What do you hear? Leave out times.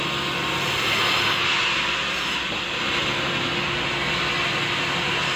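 Sawmill band saw running steadily as it rips lengthwise through a large log of soft wood, a continuous loud rasp of the blade in the timber.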